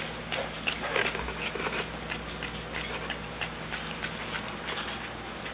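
Cat biting off and chewing blades of cat grass: a run of quick, irregular clicks.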